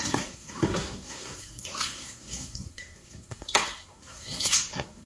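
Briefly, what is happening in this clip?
Water sloshing and splashing in a plastic storage tub as hands stir it and push floating toys and a plastic container about. The splashes come irregularly, a few louder ones spread through the sloshing.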